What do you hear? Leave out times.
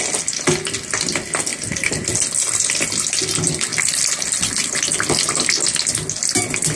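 Singaras (cauliflower samosas) deep-frying in hot oil in a kadai: a dense crackling sizzle.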